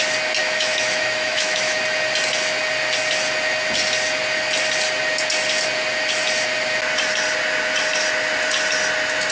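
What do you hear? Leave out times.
3D printer's stepper-driven extruders, a Bondtech BMG and an E3D Titan, rapidly retracting and re-feeding filament in a retraction torture test.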